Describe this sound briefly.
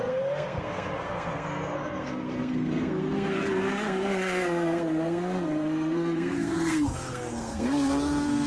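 Off-road race cars' engines revving hard at racing speed, the pitch repeatedly rising and falling with throttle and gear changes as the cars pass.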